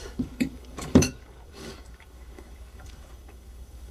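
A fork and a white ceramic noodle bowl clinking and knocking a few times within the first second and a half, short sharp clicks of metal and china.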